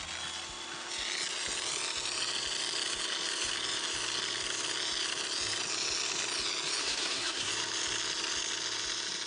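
Pressure washer running with a steady pump hum. About a second in, the hiss of a light, low-pressure soap-tip spray comes in and keeps on as the water washes over the alligator skull.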